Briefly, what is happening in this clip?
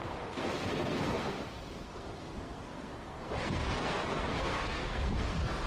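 Small waves breaking and washing up a sandy beach.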